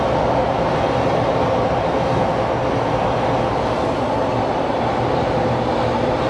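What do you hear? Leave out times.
Steady road and drivetrain noise inside the cabin of a 2021 Ford Bronco two-door hard top cruising at about 55 mph: a low hum under an even rush, reading about 65 to 72 dB(A) on a sound meter.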